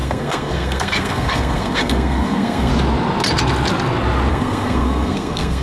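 Footsteps crunching in snow and a nylon puffer jacket rustling close to the microphone, heard as scattered sharp crunches and clicks over a steady, pulsing low rumble.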